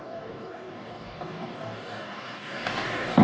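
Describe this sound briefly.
Aerial fireworks shells bursting.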